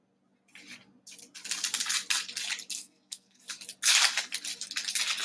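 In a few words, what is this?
foil wrapper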